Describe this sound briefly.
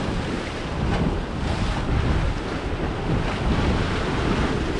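Small waves breaking and washing over shoreline rocks, with wind buffeting the microphone as a steady rumble.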